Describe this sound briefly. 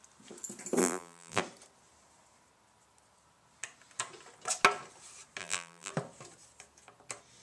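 A snap-on paint-can rim guard being pried and worked off the rim of a metal gallon paint can, making irregular sharp clicks and clanks.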